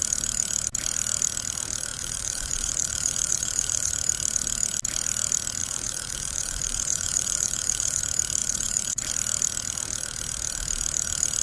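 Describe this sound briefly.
Fidget spinner whirring steadily on its bearing, a continuous hiss-like hum that swells gently in loudness.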